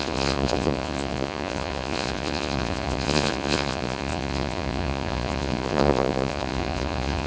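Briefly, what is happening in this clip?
Golf cart engine running steadily as the cart rolls over a gravel road.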